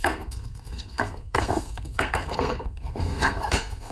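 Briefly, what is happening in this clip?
Sheets of glued printer paper being folded over and creased by hand.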